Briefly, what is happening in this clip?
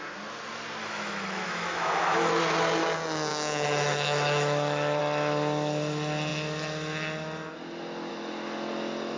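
Alfa Romeo 145 hill-climb race car's four-cylinder engine at full throttle, revving up through the gears with a sudden drop in pitch at each shift.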